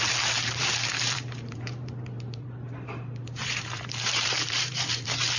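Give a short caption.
Plastic snack bag being crinkled by hand.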